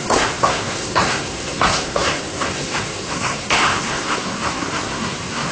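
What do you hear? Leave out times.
Minced garlic sizzling in melted butter in a wok, a steady hiss, while a wooden spatula stirs and scrapes it, knocking against the pan at irregular moments throughout.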